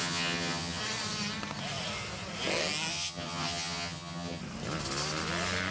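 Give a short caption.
Motocross bikes racing on a dirt track, their engines revving up and falling back again and again as riders accelerate, shift and pass.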